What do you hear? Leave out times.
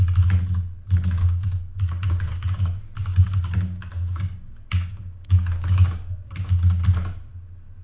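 Typing on a computer keyboard: fast runs of keystrokes in bursts, broken by brief pauses.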